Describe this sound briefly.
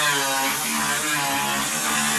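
An electric power tool running steadily with a high whistle, its pitch wavering up and down as it is worked.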